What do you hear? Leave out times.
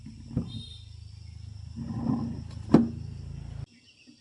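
Scattered clicks and knocks over a low hum, with insects chirping steadily in the background.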